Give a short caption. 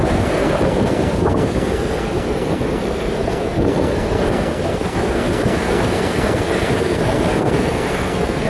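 Strong blizzard wind buffeting the microphone in irregular gusts, over the steady rush of heavy storm surf breaking against the seawall.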